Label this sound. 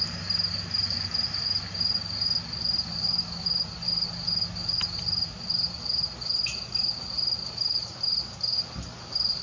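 cricket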